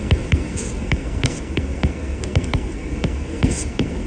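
Stylus tapping and clicking on a tablet's glass screen during handwriting: faint, irregular light clicks, several a second, over a low steady hum.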